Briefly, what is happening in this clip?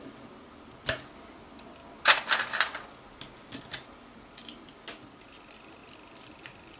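Small scattered clicks and light metallic clatter of M4 screws and the blue aluminium robot frame being handled and driven in with a hand screwdriver.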